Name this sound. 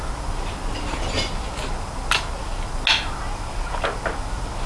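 air rifle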